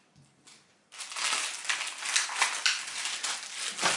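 Plastic packaging crinkling and crackling as a crumble tart is pulled out of its packet, starting about a second in.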